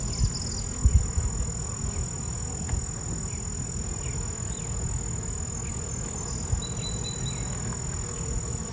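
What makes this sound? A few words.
insects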